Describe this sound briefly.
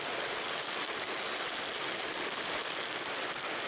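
A lighter clicked alight.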